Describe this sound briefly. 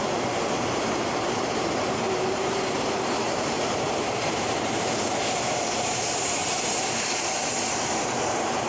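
High-speed electric train running past along a station platform: a steady rush of air and wheel-on-rail noise.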